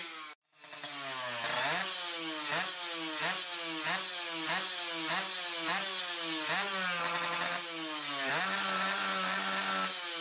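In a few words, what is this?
motorcycle exhaust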